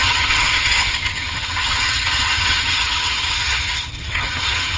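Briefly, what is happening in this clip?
Steady scraping hiss of edges sliding over hard-packed snow, with wind rumble on the sealed housing of a GoPro HD Hero 960 carried downhill. The sound is muffled and rattly, with a few brief drops in level.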